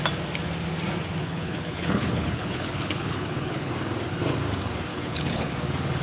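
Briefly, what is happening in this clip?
Steady low hum of a vehicle engine running on the street, with a few sharp clinks of spoons and forks against plates.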